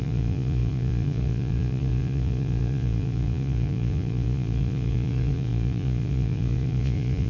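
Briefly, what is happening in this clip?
Steady low mains hum from the transformers feeding a just-switched-on 1966 Heathkit valve transceiver and its power supply, running at half voltage off a 115 V auto-transformer.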